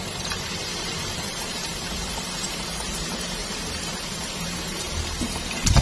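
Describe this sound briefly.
Battered pumpkin strips deep-frying in hot oil over high heat.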